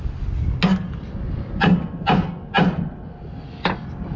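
Five sharp hammer blows, unevenly spaced, on a screwdriver wedged beside a stuck lateral torque rod on a truck's drive axle, driving it in to lever the seized rod free.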